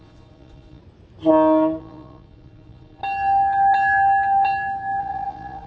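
Onboard sound unit of a large-scale garden-railway diesel locomotive: a short horn toot about one and a half seconds in, then the locomotive bell ringing from about halfway and fading near the end.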